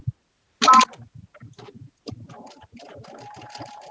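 A Brother sewing machine running for a quarter of a second, a few stitches about a second in, with a faint click just before. Then near silence with faint scattered ticks.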